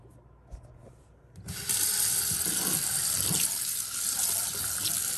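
Moen 7864SRS pulldown kitchen faucet turned on about two seconds in, sending a steady strong stream of water splashing into a stainless steel sink basin.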